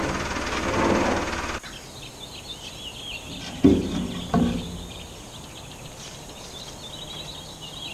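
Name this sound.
birds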